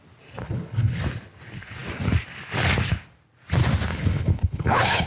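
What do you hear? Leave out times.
Rustling of a windbreaker jacket being unzipped and taken off, heard as several short bursts of swishing fabric.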